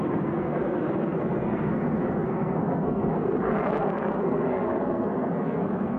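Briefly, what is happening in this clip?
Blue Angels F/A-18 Hornet jets flying over in formation.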